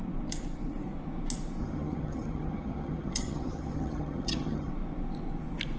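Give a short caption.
Computer mouse button clicks.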